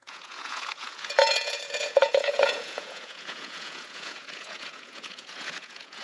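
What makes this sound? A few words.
plastic bag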